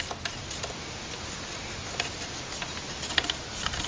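Light clicks and taps of plastic model-kit walls and a thin styrene sheet being handled and jiggled, with a small cluster of clicks about three and a half seconds in, over a low steady rumble.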